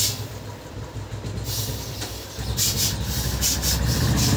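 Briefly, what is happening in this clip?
Hand massage on a man's head and face.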